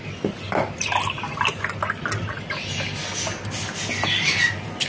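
Milk poured from a drinking glass into a non-stick pot already holding milk, splashing and trickling, with a couple of sharp clicks early on. The splashing is strongest in the second half.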